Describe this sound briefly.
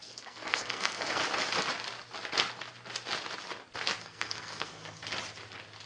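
Lightweight waterproof stuff sack crinkling and rustling as it is handled and shaken out.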